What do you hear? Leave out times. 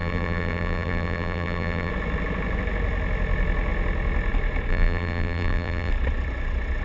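Grumman Tiger's four-cylinder Lycoming engine and propeller heard from inside the cockpit, throttled back for landing.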